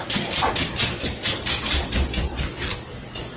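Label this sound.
bobbin thread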